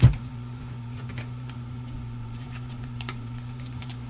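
Trading cards being handled and set down on a table: one thump about a quarter second in, then faint light clicks, over a steady low electrical hum.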